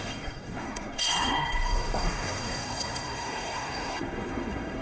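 Tyre-shop background noise, with a short ringing tone with overtones about a second in.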